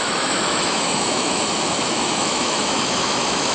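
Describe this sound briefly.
Steady roar of ocean surf breaking on a beach, a continuous wash of noise whose tone changes abruptly several times.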